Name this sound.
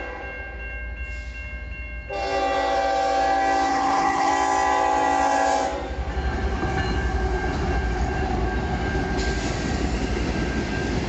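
freight train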